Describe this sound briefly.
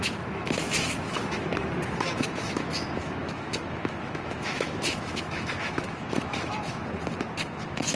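Tennis rally on a hard court.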